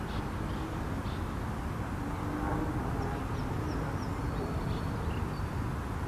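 Outdoor ambience: a steady low rumble with a few faint, short bird chirps in quick succession about halfway through, and a single faint click near the end.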